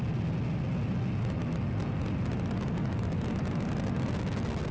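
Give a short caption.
Delta IV Heavy rocket's three RS-68A first-stage engines firing during the climb after liftoff: a loud, steady rumble, heaviest in the low end.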